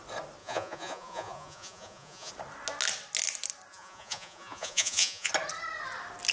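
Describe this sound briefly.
Cracked walnut shells snapping apart by hand, with shell pieces clicking onto a wooden stump.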